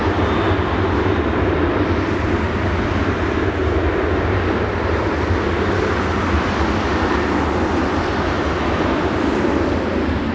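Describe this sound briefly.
Airbus A310-300 jetliner's two General Electric CF6-80C2 turbofans at takeoff thrust through the takeoff roll and lift-off: loud, steady jet noise with a deep rumble underneath.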